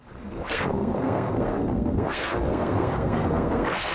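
Very loud, distorted roar of dense noise that swells in over the first half-second and then holds steady, with a whooshing sweep that rises and falls about every second and a half.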